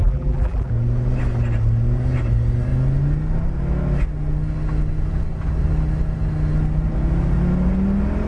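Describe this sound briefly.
Audi car engine heard from inside the cabin while driving hard.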